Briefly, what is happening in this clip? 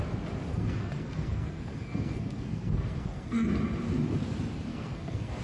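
Low, uneven rumble and rustle from a hand-held recording device being carried while its holder walks.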